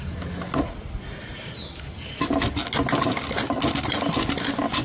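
Rapid, irregular small clicks and squeaks from about two and a half seconds in, from a hand tool drawing brake fluid out of a motorcycle's rear brake master cylinder reservoir. There is a single sharp click under a second in.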